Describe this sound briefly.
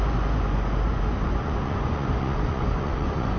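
Diesel train engines idling at a station platform: a steady, loud, even engine rumble with a low hum.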